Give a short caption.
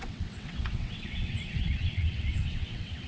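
Wind buffeting the camera microphone as a low, uneven rumble.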